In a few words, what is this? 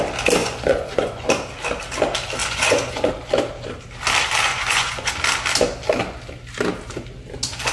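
dog eating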